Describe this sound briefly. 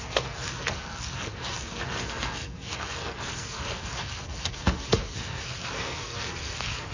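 Sponge scrubbing a bathroom sink basin coated with cleaning powder: a steady gritty rubbing with scattered knocks.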